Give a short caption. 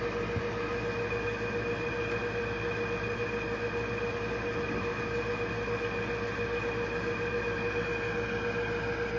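Aquarium air pump running a sponge filter: a steady electrical hum with a constant tone over a faint hiss.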